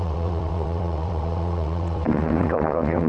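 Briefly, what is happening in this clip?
Cessna 172's piston engine droning steadily at climb power just after takeoff, heard as a low hum on the cockpit headset audio.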